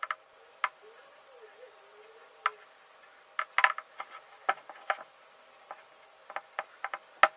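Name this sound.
handling clicks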